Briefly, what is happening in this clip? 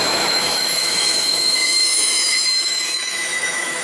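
Freight train of autorack cars rolling past close by, a steady rumble and rattle of steel wheels on rail.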